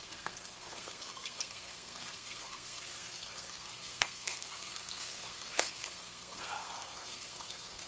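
Steady trickle of running water from an aquarium, with two sharp light clicks about four and five and a half seconds in.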